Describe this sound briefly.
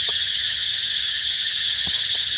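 Steady, loud high-pitched drone of an insect chorus. Faint short sounds come now and then beneath it.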